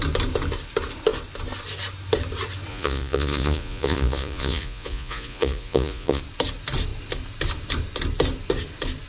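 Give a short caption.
A nylon spatula scraping and tapping against a nonstick frying pan as scrambled eggs are stirred and broken up.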